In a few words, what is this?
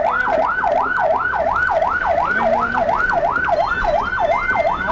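siren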